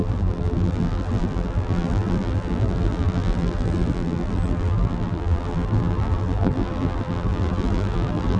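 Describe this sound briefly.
Road noise from a car driving.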